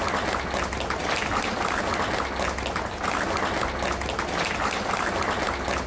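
A group of people clapping and applauding: many quick, irregular hand claps overlapping, over a low steady hum.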